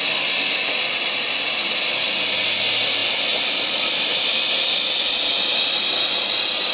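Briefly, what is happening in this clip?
Alfawise V10 Max robot vacuum cleaner running on carpet.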